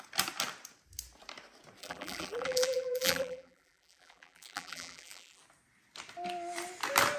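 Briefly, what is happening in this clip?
Plastic dog-treat pouch crinkling as it is torn open and handled, in many short crackly bursts, with a few brief voiced notes in between.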